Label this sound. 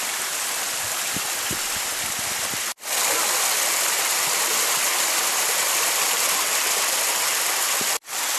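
waterfall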